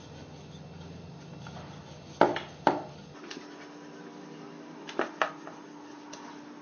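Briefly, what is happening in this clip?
Dough being rolled out with a rolling pin on a wooden rolling board, with about a dozen sharp, irregular clacks as the pin knocks against the board.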